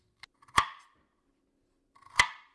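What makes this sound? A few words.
knife, car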